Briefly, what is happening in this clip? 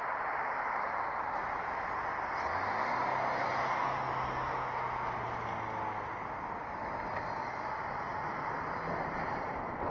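Riding noise from a bicycle-mounted camera: a steady rush of wind and tyre noise on the road that swells and fades gently.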